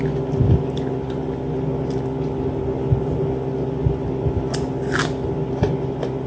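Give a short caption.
Eating sounds of a person tearing chicken and rice by hand: chewing, biting and small crunches, with scattered sharp clicks.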